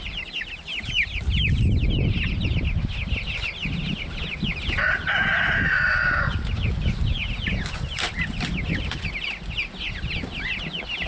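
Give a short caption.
A flock of about forty three-week-old broiler chicks peeping steadily all through.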